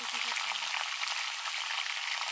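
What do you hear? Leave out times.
Chopped pork frying in a wok, with a steady sizzle.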